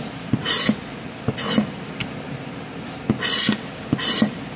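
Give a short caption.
Latex coating being scratched off a Joker's Wild scratch-off lottery ticket: a run of quick fine scratches.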